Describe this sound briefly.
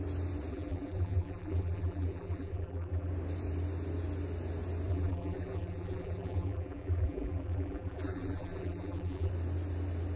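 Air spray gun hissing as it lays a colour coat on a bumper.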